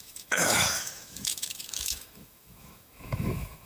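A man coughs once, loudly, about half a second in. A couple of faint clicks follow.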